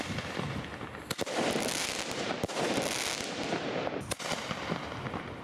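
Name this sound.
firecracker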